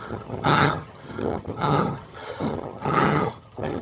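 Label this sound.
breathing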